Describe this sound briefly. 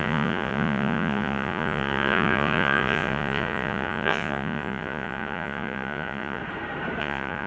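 Tahu aci (tapioca-battered tofu fritters) deep-frying in a wide wok of hot oil.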